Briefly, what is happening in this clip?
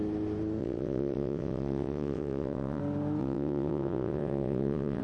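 Volvo FH heavy recovery truck's diesel engine pulling away under load, its note rising steadily as it accelerates.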